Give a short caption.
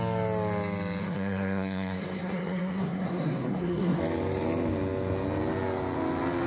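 Engine and propeller of a 168-inch Aero Works Carbon Cub radio-controlled airplane flying overhead.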